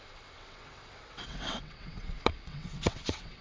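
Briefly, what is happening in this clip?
Knife cutting fresh fruit and vegetables, irregular sharp chops and clicks against the cutting surface.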